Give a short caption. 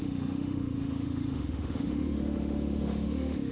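Yamaha Raptor 700R sport quad's single-cylinder four-stroke engine running hard on a trail ride, revs rising and falling with the throttle. Rocks and dirt clatter and scrape under the tyres and chassis over the rough ground.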